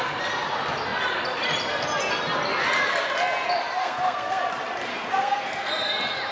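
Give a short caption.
Basketball dribbled on a hardwood gym floor, with the steady overlapping chatter and calls of players and spectators filling a large hall.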